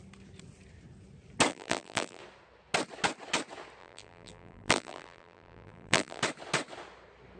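Pistol shots fired in quick strings: about ten shots in four groups of two or three, with a single shot in the middle, each cracking sharply with a short echo.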